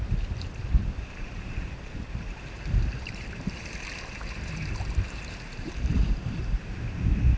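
Water splashing and lapping against a sea kayak's hull and paddle as it is paddled through choppy water, with irregular low gusts of wind on the microphone.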